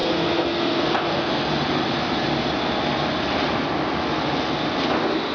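Vacuum membrane press running with a steady mechanical hum and hiss, its vacuum pump on. A single sharp click comes about half a second in, and the noise eases slightly near the end.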